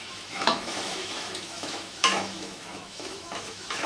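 Wooden spatula stirring fried nikuti sweets through bubbling sugar syrup in a kadai, with a few scrapes against the pan, the loudest a little after two seconds, over the syrup's sizzle.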